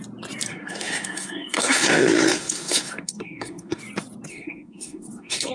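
Small clicks, knocks and rustles of objects being handled while rummaging through a box, with one sharp click and then a short, loud vocal sound, like a hum or 'ooh', about two seconds in.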